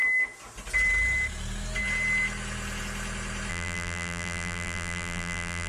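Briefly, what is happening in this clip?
John Deere 318D skid steer's cab warning beeper sounding with the key on.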